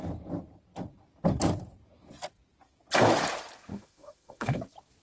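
Wire-mesh fish trap clunking against the boat's side a few times, then a loud splash about three seconds in as the trap is thrown back into the lake.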